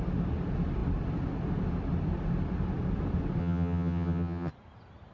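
Steady road noise inside a car's cabin driving on a wet highway: a low drone of tyres and engine. It cuts off suddenly about four and a half seconds in, giving way to a faint outdoor background.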